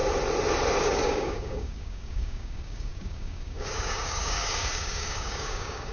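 A person blowing hard through a thin blow tube, two long steady blows of about two seconds each with a pause between.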